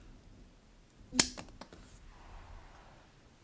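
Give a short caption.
Steel scissors snipping candle wicks in beeswax candles.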